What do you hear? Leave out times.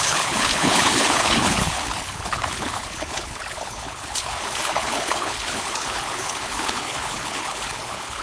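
Water splashing and trickling in irregular bursts as cattle are washed.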